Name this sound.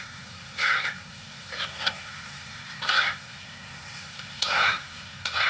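stirring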